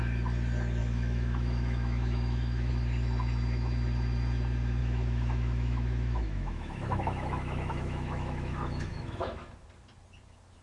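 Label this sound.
rooster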